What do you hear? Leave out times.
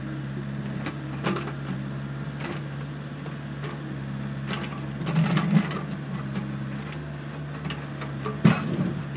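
A remote-control toy excavator's small electric motors and plastic gears whirring steadily as it digs sand, with a few sharp plastic clacks scattered through.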